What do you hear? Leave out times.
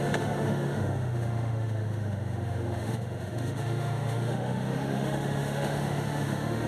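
ATV engine running steadily while driving.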